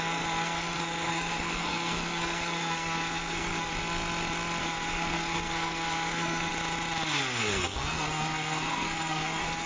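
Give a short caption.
Small 25 cc two-stroke engine of a Stihl FS 76 brush cutter running. Its throttle is blipped several times.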